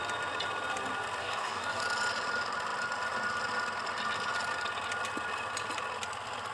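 A machine running steadily, with faint scattered clicks.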